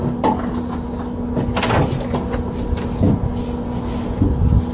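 A handful of scattered clunks and knocks from gloved hands working on the sheet-metal trunk floor of a car, over a steady low hum.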